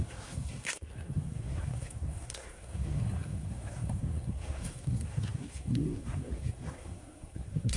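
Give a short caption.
Irregular low rumble of wind buffeting a phone microphone outdoors, with a few sharp clicks or taps scattered through it.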